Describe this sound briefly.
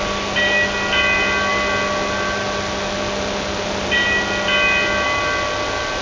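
Consecration bell chiming at the elevation of the host.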